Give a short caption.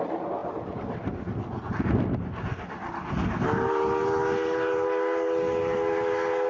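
Steam locomotive's chime whistle sounding several notes at once in long blasts.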